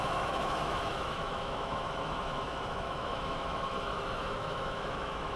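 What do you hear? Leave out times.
VW 1.8T turbo four-cylinder engine idling steadily in the open engine bay while it warms up after a coolant refill.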